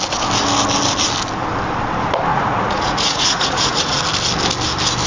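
Small stiff brush scrubbing baked-on carbon off a piston crown wet with foaming oven cleaner: quick back-and-forth strokes in two spells with a short pause between, and a sharp click near the middle.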